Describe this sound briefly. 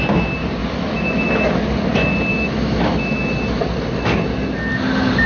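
A heavy construction machine's engine runs loudly and steadily.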